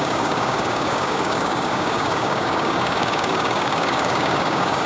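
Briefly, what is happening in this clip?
Engine of a large wooden fishing boat running steadily as the boat comes on at speed, with a steady rush of water.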